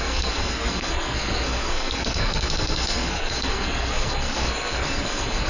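Computer mouse clicking: scattered short clicks with a quick run of them about two to two and a half seconds in, over a steady faint hiss.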